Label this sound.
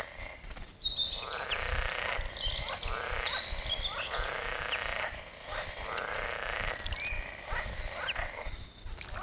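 frogs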